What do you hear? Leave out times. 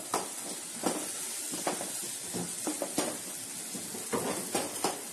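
Tomato masala with chilli powder sizzling in oil in a metal kadai, with a spoon scraping and clinking against the pan at irregular moments as it is stirred. The masala is being sautéed until the raw smell of the spices cooks off.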